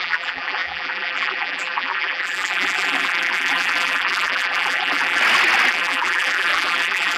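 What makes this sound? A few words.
faucet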